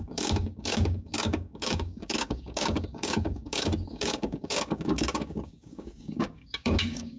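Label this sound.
ratchet wrench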